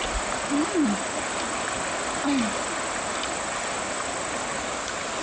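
Insects chirring with a steady high-pitched drone. Two short, low murmur-like sounds come about a half and two seconds in.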